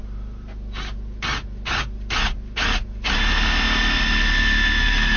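Cordless drill run in five short trigger bursts, then held for about two seconds before stopping abruptly.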